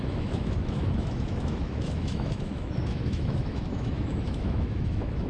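Wheels of a rig pulled by a team of Siberian huskies rolling over a dirt trail at running speed: a steady, dense rumble, with a few faint ticks and rattles about one and a half seconds in.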